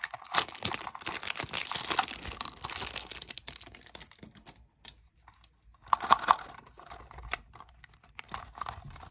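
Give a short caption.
Handling of a small plastic toy gumball machine: plastic crinkling and tearing in irregular stretches.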